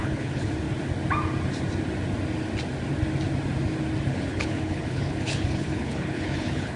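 Steady low mechanical hum of workshop equipment, with a short rising squeak a little under one and a half seconds in and a few faint clicks.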